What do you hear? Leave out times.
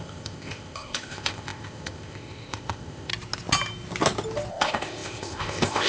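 Scattered light clicks and clinks of plastic vacuum parts and tools being handled on a workbench.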